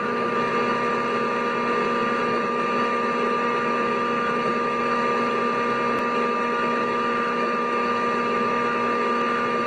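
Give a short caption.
ESU LokSound XL V4.1 sound decoder in an LGB Ge 6/6 I Crocodile model playing its transformer cooling-fan sound on the strong setting.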